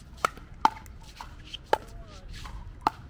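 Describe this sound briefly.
Pickleball paddles hitting the hard plastic ball and the ball bouncing on the court.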